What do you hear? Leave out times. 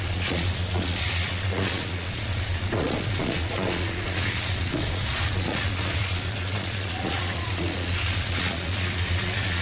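Sambal, cockles and petai beans sizzling in a wok while a wooden spatula stirs them, with frequent short scrapes and knocks of the spatula against the pan.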